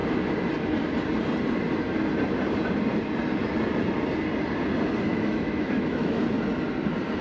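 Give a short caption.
Freight train of steel hopper wagons rolling past, a steady, continuous noise of wheels on the rails.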